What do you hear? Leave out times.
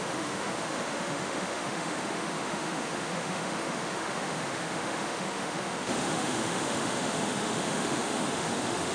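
Steady rush of falling water, like a waterfall or cascading stream, with no wave rhythm.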